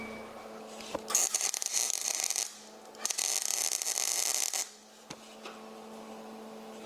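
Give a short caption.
MIG welding arc from a Longevity Migweld 140, crackling in a run of short stitch welds on steel tubing.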